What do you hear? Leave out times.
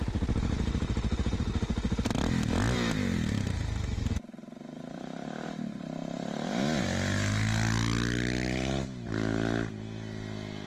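Motorcycle engines running at riding speed, rising and falling in revs.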